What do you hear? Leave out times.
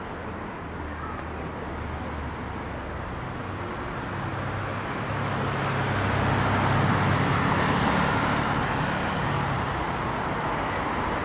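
City street traffic.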